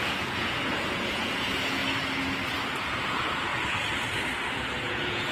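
Hitachi diesel-electric locomotive hauling a freight train, approaching from far off: a faint steady engine drone under a continuous even hiss.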